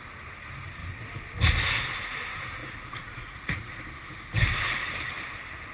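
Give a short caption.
Ice hockey play on an indoor rink: steady rink background noise broken by several sharp knocks of stick and puck play.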